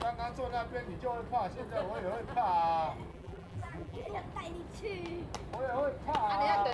Holiday and Visitor, Footsteps
Zoom H2n MS+ XY